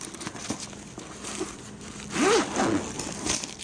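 The zipper of a fabric laptop briefcase-backpack being pulled open in strokes, a sharp rasp at the start and a longer one about two and a half seconds in, with the fabric rustling.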